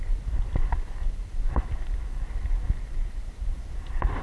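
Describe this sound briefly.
Footsteps of someone walking a track of flattened reed stalks, with four sharp clicks and brief rustles spread irregularly through it, over a steady low rumble of wind on the microphone.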